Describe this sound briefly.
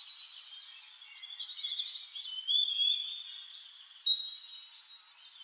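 Several songbirds singing in woodland.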